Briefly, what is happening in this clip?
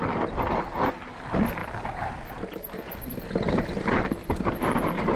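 Mountain bike riding down a rough trail: tyres rolling over dirt and rocks, with irregular rattling and knocking from the bike.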